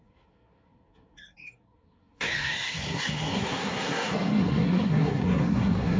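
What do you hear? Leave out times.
A few faint clicks.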